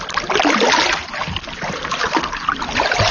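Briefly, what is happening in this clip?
Kayak paddle strokes.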